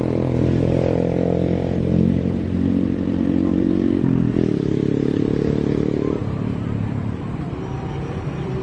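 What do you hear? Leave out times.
Motor of an RC model seaplane running hard, with a couple of steps in pitch.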